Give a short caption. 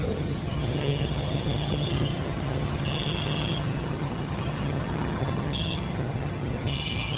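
Busy bus-stand traffic: engines and road noise with short, high horn toots several times. People's voices are also heard.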